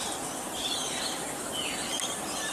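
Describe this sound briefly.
Many small birds chirping against a steady hum of traffic.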